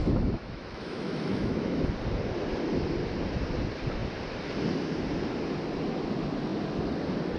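Surf breaking and washing up the beach, with wind buffeting the microphone; a loud low buffet in the first half-second, then a steady rush.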